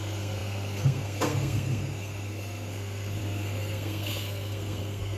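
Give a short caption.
A steady electric hum like an appliance fan or motor, with a few light knocks and clinks of a metal ladle and spoon against a stainless steel pot as sugar goes into a dark marinade.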